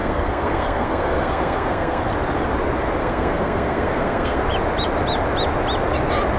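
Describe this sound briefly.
Airbus A330 jet airliner on final approach and landing.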